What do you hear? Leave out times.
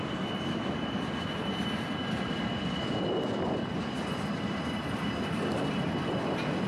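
Freight train rolling past close by: steel wheels of empty flatcars clattering steadily over the rail.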